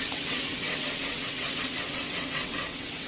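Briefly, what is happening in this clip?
Commercial kitchen background noise.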